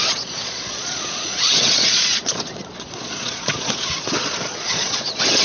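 Electric Axial XR-10 RC rock crawler climbing and tumbling on bare rock: tyres and chassis scrabbling and scraping, with scattered clicks and two louder bursts of hiss, about one and a half seconds in and near the end.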